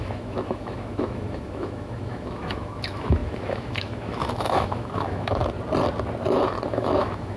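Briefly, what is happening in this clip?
A crunchy black sesame whole grain cereal bar being bitten and chewed.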